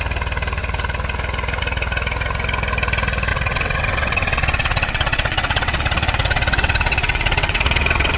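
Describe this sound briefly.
Massey Ferguson 240 tractor's three-cylinder diesel engine running under load as it pushes soil with a front blade.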